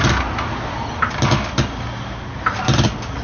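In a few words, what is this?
trolley jack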